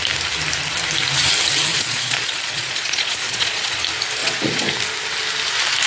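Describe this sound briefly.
Spice-and-gram-flour-coated raw banana slices shallow-frying in oil in a pan: a steady sizzle with scattered crackles and pops.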